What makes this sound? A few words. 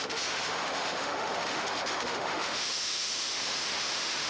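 wind noise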